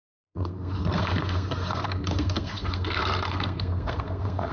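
A plastic cup of coffee being picked up and handled, a run of small clicks and taps over a steady low hum. The sound starts abruptly about half a second in.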